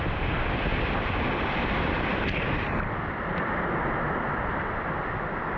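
Steady loud rush of water and wind buffeting the microphone during a ride down a water slide.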